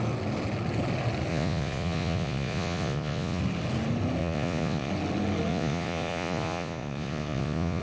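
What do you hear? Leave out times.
Engines of several demolition derby cars running and revving at once, many pitches rising and falling over one another as the cars accelerate and back up.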